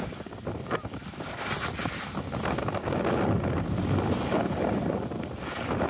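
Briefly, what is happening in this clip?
Wind rushing over the microphone of a moving skier, mixed with skis scraping over packed snow.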